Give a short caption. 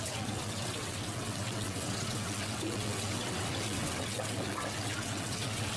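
Water spraying steadily from a hose spray nozzle onto a whole parrotfish on a plastic cutting board, rinsing it, with a few small clicks and splashes along the way.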